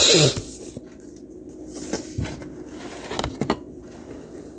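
A loud, brief rustle of packaging as items are handled, lasting about half a second, followed by a few faint knocks and taps from moving things about.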